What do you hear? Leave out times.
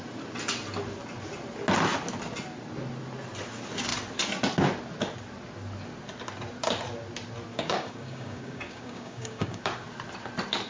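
Scattered clicks and snaps of an original iPad's plastic frame clips letting go as a flathead screwdriver pries its metal back cover open.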